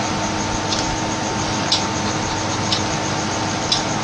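Regular ticking, one short tick about every second, over a steady faint hum and room hiss.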